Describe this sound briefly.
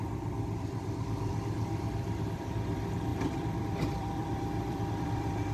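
Diesel engines of a truck-mounted concrete pump and a self-loading concrete mixer running steadily as concrete is fed into the pump.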